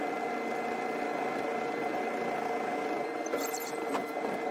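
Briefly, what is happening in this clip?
Hydraulic whine of a rail-road excavator carrying a sleeper-laying beam, heard from inside its cab.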